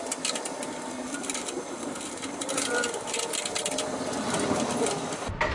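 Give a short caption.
Irregular metallic clicks and taps of a hand screwdriver working Torx T25 screws out of a motorcycle's rear bodywork.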